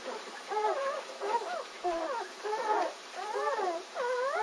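Newborn German Shepherd puppies, two days old, whining and squealing in a string of short rising-and-falling cries, about two a second, with several cries overlapping near the end.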